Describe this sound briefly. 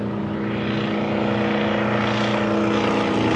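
Propeller-driven aerobatic plane flying a smoke-trailing display, its engine note repeatedly rising and falling in pitch as it climbs, dives and passes.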